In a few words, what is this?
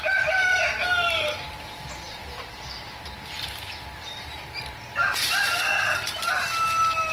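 rooster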